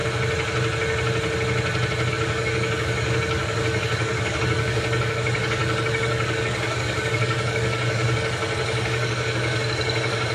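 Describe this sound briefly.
Milling machine spindle driving a twist drill into a two-stroke crankshaft's flywheel to drill a balancing hole: a steady motor hum with a higher whine.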